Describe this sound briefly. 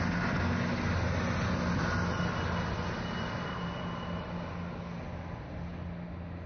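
ScotRail Class 170 Turbostar diesel multiple unit passing on the line.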